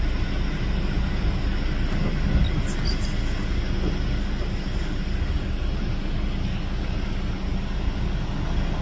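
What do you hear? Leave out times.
Steady low rumble of a Boeing 737-800 on the apron during pushback by its tug, heard from across the airfield with wind on the microphone.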